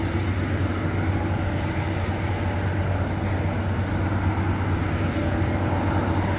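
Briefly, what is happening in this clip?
Airbus EC130B4 helicopter's turboshaft engine and rotors running while it sits on the ground.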